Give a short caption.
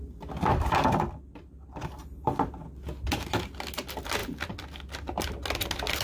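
Clear plastic blister packaging crackling and crinkling as hands pull it apart and handle it: a dense, irregular run of small clicks and crackles.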